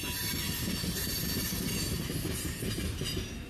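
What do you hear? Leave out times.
Freight train tank cars rolling past, with steel wheels clattering on the rails and a thin wheel squeal.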